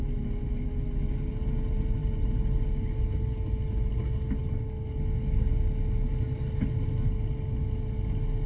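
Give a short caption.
Motion 43GT catamaran's Mercury engines idling steadily.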